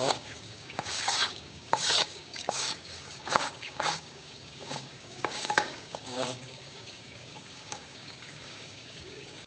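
Plastic squeegee pushed in short strokes across a soaked rug, squeezing the water out with wet scraping and squelching and an occasional brief squeak. The strokes stop about six and a half seconds in.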